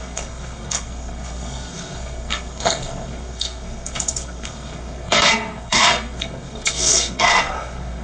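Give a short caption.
Eating utensils clinking and clacking against dishes and the grill plate while food is handled: scattered single clicks.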